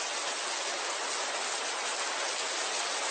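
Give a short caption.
Steady rain falling, an even hiss of drops that neither builds nor fades.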